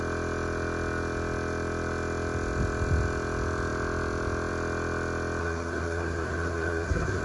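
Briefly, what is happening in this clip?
Air compressor running steadily, a constant machine hum that feeds the paint spray gun.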